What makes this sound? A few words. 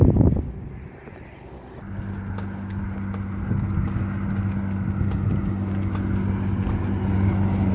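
cart wheels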